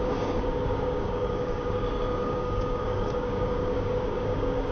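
Room tone: a steady hum with two held tones over faint background noise, and a brief high hiss just after the start.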